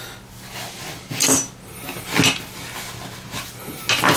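Diagonal cutters snipping and stripping the insulation off the ends of red electrical wires: three short sharp snips, two close together near the middle and one near the end.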